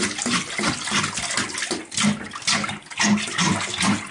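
Water splashing and sloshing in a stainless-steel sink as a hand fish descaler is run in repeated strokes along a sea bass held under the water, about two strokes a second, with the tap running into the sink.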